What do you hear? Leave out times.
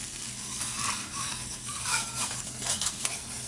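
A strip of ribeye crown steak sizzling on a hot teppanyaki steel griddle.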